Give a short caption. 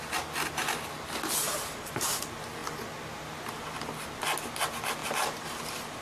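Cardboard mailing box being opened by hand and cardboard mailers pulled out and set down: irregular scrapes, rustles and taps of cardboard and paper, some sharper than others.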